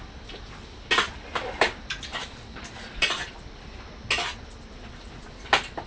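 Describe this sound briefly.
Scattered light clinks and scrapes of a spoon and fingers against steel plates during a meal, with one sharper clink late on.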